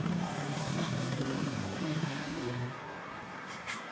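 A motor vehicle's engine running close by with a low rumble that drops away abruptly about two and a half seconds in. A bird gives a couple of short high chirps near the end.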